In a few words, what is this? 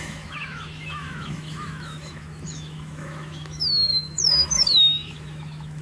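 bird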